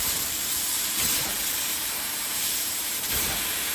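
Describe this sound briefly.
Laser cutting machine cutting 0.2 mm spring steel.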